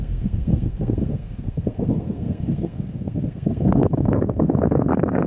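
Outdoor field audio dominated by wind buffeting the microphone: a low rumble with irregular crackling that grows louder about three and a half seconds in.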